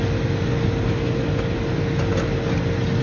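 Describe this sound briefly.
Steady machinery hum with a constant mid-pitched whine, typical of running rooftop refrigeration and air-conditioning equipment.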